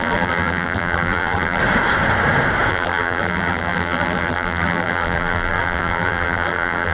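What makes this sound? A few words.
skiing wind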